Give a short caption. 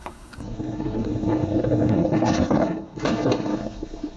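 Water sloshing and splashing as plastic toy tractors are scrubbed with a brush and moved about in a tub of soapy water, with many small clicks and knocks of plastic.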